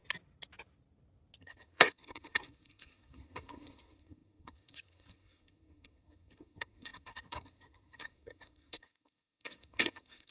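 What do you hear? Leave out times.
Wires being handled and worked into the terminals of a metal meter base: irregular rustling with scattered sharp metallic clicks and knocks.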